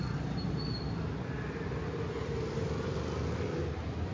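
Road traffic on a city street: a steady rumble of passing vehicles, with an engine hum swelling in the middle. A faint high tone sounds briefly in the first second.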